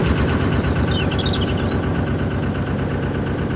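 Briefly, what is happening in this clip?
Narrowboat's diesel engine running with a steady, rhythmic chug that fades slightly.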